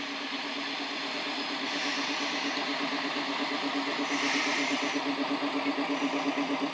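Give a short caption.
Diesel engine of a ČD class 810-type railbus running with a steady, pulsing throb. It grows steadily louder as the railcar comes up to and alongside the platform.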